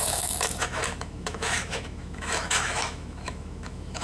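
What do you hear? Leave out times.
A plastic Winfun duck baby laptop toy being handled.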